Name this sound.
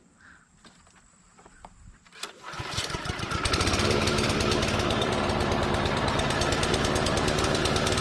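lawn mower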